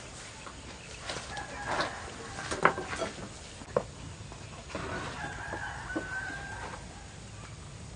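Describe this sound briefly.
Chickens clucking and a rooster crowing, with a few scattered sharp knocks.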